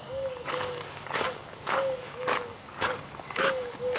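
Footsteps crunching on a gravel driveway, about two steps a second, six or so in all.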